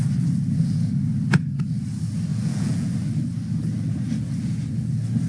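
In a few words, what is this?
hum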